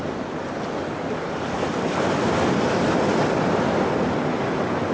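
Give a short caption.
Ocean surf breaking in a rough inlet.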